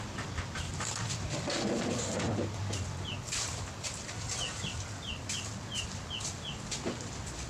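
A chicken clucking about one and a half seconds in, then a small bird giving a run of short, high chirps, two or three a second. Faint scratches of a highlighter marker on paper come through between the calls.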